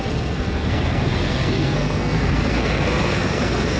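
Steady low rumble of a motor vehicle with road noise.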